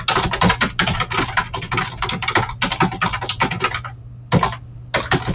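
Typing on a computer keyboard: a quick run of keystrokes for about four and a half seconds, a short pause, then a few more keystrokes near the end, over a faint low hum.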